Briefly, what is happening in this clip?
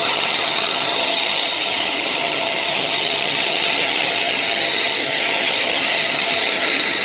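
Embraer KC-390's twin IAE V2500 turbofans running at taxi power: a steady jet roar with a high whine.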